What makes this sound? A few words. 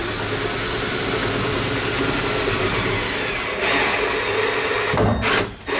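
power drill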